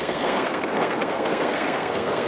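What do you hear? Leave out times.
Skis sliding and scraping on firm piste snow during a downhill run, with wind rushing over the microphone.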